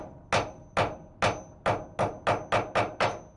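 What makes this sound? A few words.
hammer on anvil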